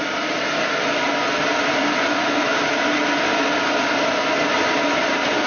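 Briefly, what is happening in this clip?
Dog grooming blow dryer blasting air onto a wet dog's coat: a steady rush of air over a motor hum.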